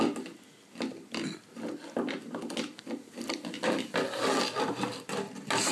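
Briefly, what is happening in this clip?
Puppy gnawing and chewing a dried pig's ear: irregular crunches and clicks, with the chew knocking and scraping on the wooden floorboards.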